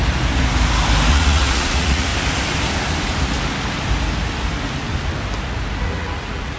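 Wet city street ambience: a steady hiss of traffic and tyres on wet asphalt, swelling about a half to two and a half seconds in and then easing off, over a low rumble of wind on the microphone.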